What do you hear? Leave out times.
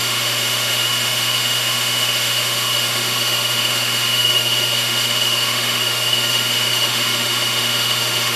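CNC-converted 9x20 benchtop lathe running its part program: a steady spindle-motor hum.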